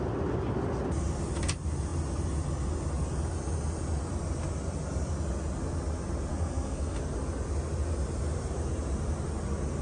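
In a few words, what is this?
airliner cabin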